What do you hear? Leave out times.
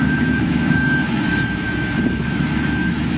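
Diesel engine of a heavy road-building machine running and working under changing load, with its reversing alarm beeping steadily.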